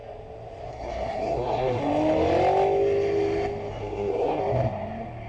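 Drift car engine revving hard as the car slides past under power, the pitch rising and dipping with the throttle; it is loudest about halfway through, then fades, with a short second swell near the end.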